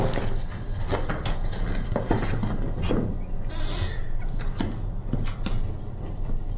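A paper folder being handled and opened, with a short papery rustle about three and a half seconds in, among a run of light clicks and knocks and a dull low thump near the end.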